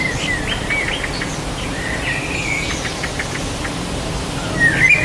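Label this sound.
bird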